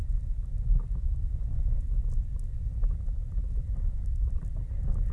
Open air sculpture park in Antalge village. There is a large exposition of metal sculptures and instaliations. Now you can visit and listen art. Multichannel recording using geophone, contact mics, hydrophone and electromagnetic antenna Priezor